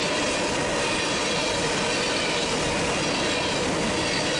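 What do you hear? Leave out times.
Covered hopper cars of a BNSF grain train rolling past at close range: the steady noise of steel wheels on rail, with wheel squeal coming and going in short high whines.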